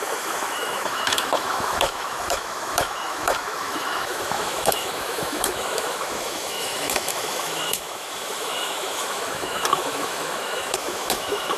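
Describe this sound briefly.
Wood being chopped by hand.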